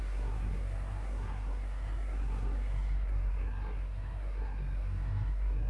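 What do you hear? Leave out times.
A tourist boat's motor running with a steady low hum.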